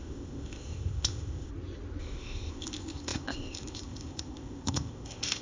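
Small plastic Lego pieces clicking and tapping as they are handled and pressed onto a minifigure, in scattered single clicks with one sharp click about a second in and several more in the second half.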